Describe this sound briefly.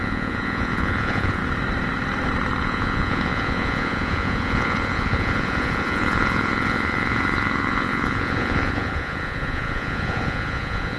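Harley-Davidson Street 500's V-twin engine running under way, heard from a helmet chin camera with steady wind rush.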